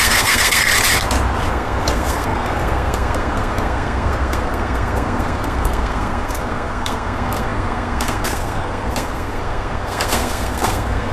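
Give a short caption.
Spoon and containers scraping as chili paste and minced garlic are scraped into a stainless steel mixing bowl.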